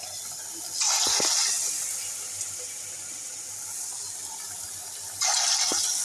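Hot oil sizzling steadily in a wok as jackfruit-batter fritters deep-fry. The sizzle surges suddenly twice, about half a second in and near the end, as fresh lumps of batter are dropped into the oil.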